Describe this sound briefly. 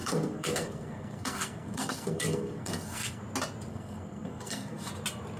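A series of sharp, irregular clinks and knocks of a bowl against a stainless steel soup pot as chopped onion, ginger and garlic are tipped and pushed into the water.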